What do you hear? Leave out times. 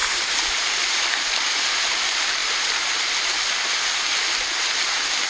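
Waterfall about 20 m high, its water sliding down a rock face into a plunge pool.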